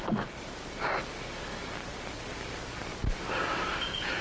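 A man breathing hard, out of breath from a fight: two short heavy breaths in the first second or so, then a single low thud about three seconds in.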